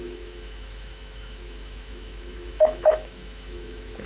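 A telephone line on hold, heard faintly through the phone: low steady tones, then two short beeps close together about three seconds in.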